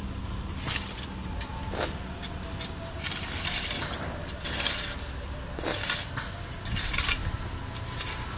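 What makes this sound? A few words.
hand weeder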